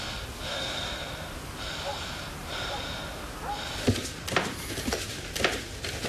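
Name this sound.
breathing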